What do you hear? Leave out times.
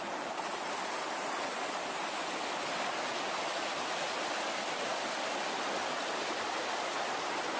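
Shallow, rocky mountain stream rushing over stones and cobbles in a steady white-water rush.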